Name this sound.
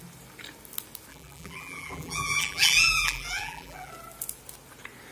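dog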